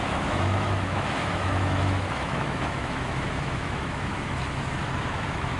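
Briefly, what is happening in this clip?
Heavy diesel truck engine running as a tipper truck drives slowly past and away, with a high steady whine over the engine for much of the pass.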